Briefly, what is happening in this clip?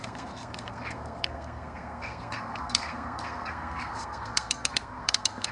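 Ratchet hand crimping tool clicking as its jaws are squeezed down onto a cable lug.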